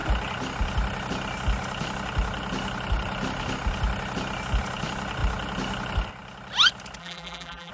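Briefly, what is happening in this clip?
Tractor engine running steadily with soft, regular knocks, and a few short chirps on top.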